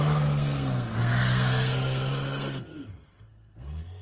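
Cummins diesel engine of a lifted pickup revving hard under load as its tires spin in snow, its pitch dipping briefly about a second in. The engine note cuts away near three seconds in, leaving a much quieter stretch.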